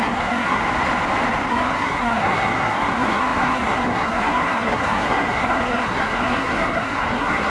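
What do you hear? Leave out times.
Tsukuba Express electric train pulling away and accelerating, heard from inside the cab.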